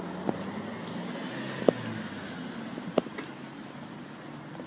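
A car driving past over the level crossing, its noise swelling and fading about two seconds in, over a steady low engine hum. A few sharp clicks sound through it.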